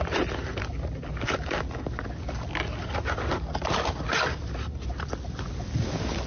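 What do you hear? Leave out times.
A toy bus's cardboard-and-plastic box being opened by hand: irregular scraping, crinkling and clicking of the packaging, with a few sharper snaps. A steady low rumble of the car's cabin runs underneath.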